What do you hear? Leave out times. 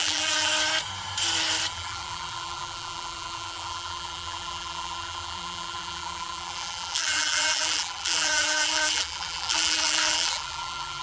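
A 12-volt chain-sharpening grinder running with a steady whine while its stone grinds a saw chain cutter tooth in short strokes.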